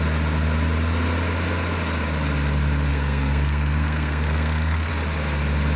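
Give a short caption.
Four-wheel-drive's engine idling.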